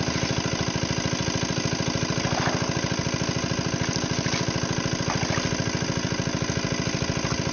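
Small engine running steadily at an even, rapid thudding beat.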